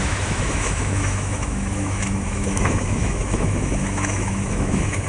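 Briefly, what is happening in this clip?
Wind buffeting the microphone over open sea, with splashing water and the low steady hum of a boat engine underneath.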